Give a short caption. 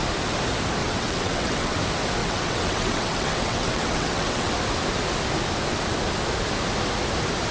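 Steady rush of Iguazu Falls, a huge volume of water pouring over the falls, heard as a dense, unbroken noise from deep lows to high hiss.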